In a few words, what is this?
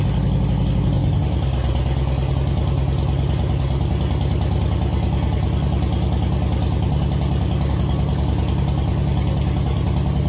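motorcycle engine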